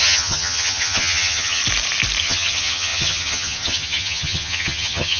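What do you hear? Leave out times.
A whole scaled and gutted manini (convict tang) sizzling as it fries in hot oil in a pan.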